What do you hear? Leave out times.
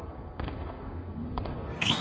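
A basketball thudding several times, bouncing on the hardwood gym floor and being caught and passed, each thud echoing in the gym. A couple of short high squeaks come in between the thuds.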